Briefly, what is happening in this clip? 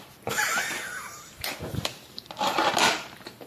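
Dog chewing on a chew, irregular crunching, clicking bites at an uneven pace.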